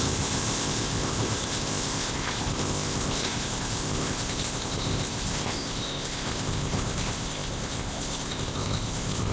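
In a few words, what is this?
hiss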